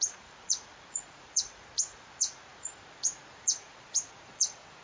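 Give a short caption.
White-vented violetear hummingbird singing.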